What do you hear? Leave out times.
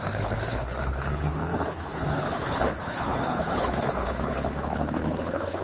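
Caterpillar 3406 inline-six diesel of a Kenworth W900 through straight-piped exhaust stacks, accelerating hard through several gears, its pitch climbing and dropping back at each shift.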